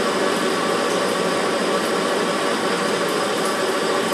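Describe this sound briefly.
Metal lathe running with the power feed engaged, its tool taking a turning cut on a large steel workpiece to form a band for a steady rest. A steady machine sound with several held tones and faint scattered ticks.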